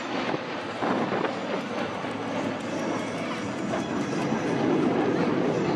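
Jet engine noise from a formation of USAF Thunderbirds F-16 Fighting Falcons flying overhead: a loud, steady rush that swells about a second in and again near the end.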